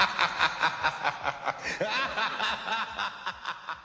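A person laughing, a rapid run of 'ha' bursts about five a second that tapers off and fades toward the end.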